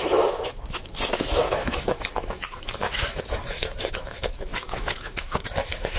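Close-miked eating of roasted meat: biting, tearing and chewing, heard as a dense run of short wet clicks and smacks.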